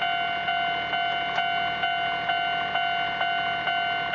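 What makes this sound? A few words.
level crossing bell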